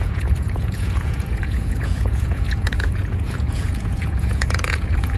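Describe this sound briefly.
Raccoon dogs feeding on gravel: scattered small clicks and crunches from chewing and from paws shifting on the stones, over a low steady rumble.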